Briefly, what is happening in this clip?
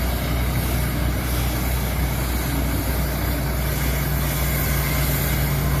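An engine idling steadily with a constant low drone.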